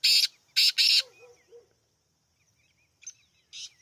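Black francolin calling: a quick run of four loud, harsh, rasping notes in the first second. A fainter phrase of the same grating notes follows from about three seconds in.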